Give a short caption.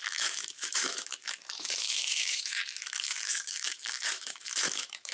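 Trading-card pack wrappers crinkling and tearing as Topps Stadium Club Chrome packs are opened one after another, mixed with quick clicks of cards being handled.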